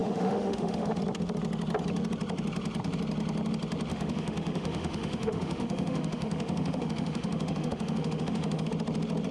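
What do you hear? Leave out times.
Yamaha XS three-cylinder engine of a custom-built bike running through a new exhaust.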